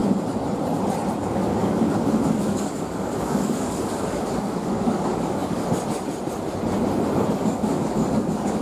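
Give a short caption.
A long freight train of covered car-carrier wagons passing close at speed behind a Class 66 diesel locomotive: a steady loud rumble and clatter of wagon wheels on the rails, swelling and easing slightly as the wagons go by.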